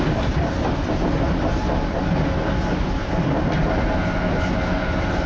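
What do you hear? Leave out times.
Chuo Line electric train running at speed, heard from inside a passenger car: a steady rumble of wheels on rails with a faint steady whine.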